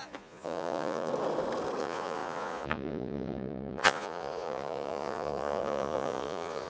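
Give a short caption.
Skateboard wheels rolling on rough asphalt with a steady grinding hum, broken by several sharp knocks from the board.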